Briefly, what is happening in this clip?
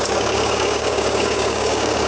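Valmet 86 ID tractor's diesel engine running steadily while working with a front blade through brush.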